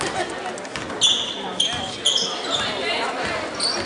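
Basketball dribbled on a hardwood gym court, with three or four short, high squeaks of sneakers on the floor from about a second in, over spectator chatter in the hall.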